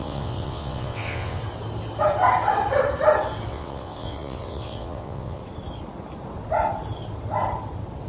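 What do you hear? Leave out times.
Animals calling in short bursts several times.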